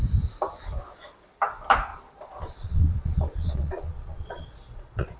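A wooden spatula stirring pureed tomato into cooked cabbage in a kadai, with wet scraping and irregular clicks and knocks against the pan.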